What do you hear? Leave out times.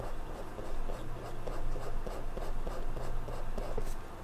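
Felt brush tip of a Pentel Sign Pen brush marker scrubbing back and forth on watercolor paper: a scratchy rustle of repeated strokes laying down a swatch.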